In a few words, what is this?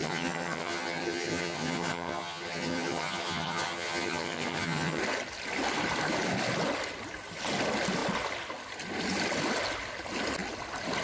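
lake waves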